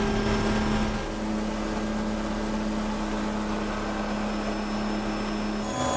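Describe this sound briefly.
Turbine helicopter running, heard from inside the cabin.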